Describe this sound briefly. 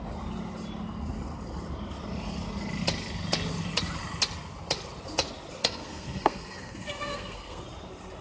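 Steady rumble of road traffic.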